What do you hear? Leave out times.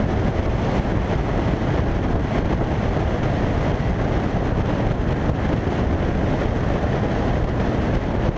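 Onboard sound of a 2001 Yamaha YZF-R1's inline-four riding at a steady cruise: a steady rush of wind and road noise with the engine running beneath, with no shifts or revs.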